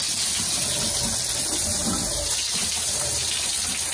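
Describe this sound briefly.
A garden hose spraying water onto the concrete floor and walls of a pigsty, a steady hiss and splash of spray as the pen is washed out.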